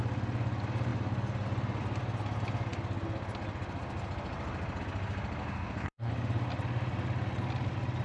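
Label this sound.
engine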